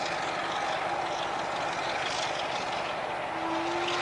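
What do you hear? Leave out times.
Steam-hauled excursion train running past.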